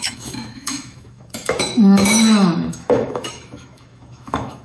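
Metal spoons clinking and scraping against ceramic soup bowls in a few separate clinks, with a brief hum of a voice about two seconds in. A sharper click comes near the end as a small plastic container is handled.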